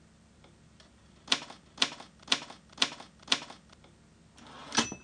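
Manual typewriter: five sharp key strikes about half a second apart, then near the end the carriage return sliding and its bell ringing once.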